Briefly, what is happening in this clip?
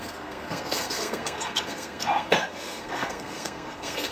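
Close-up eating sounds.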